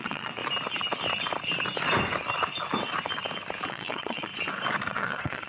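Bullock carts passing on a dirt road: a dense, continuous clatter of many small clicks and knocks.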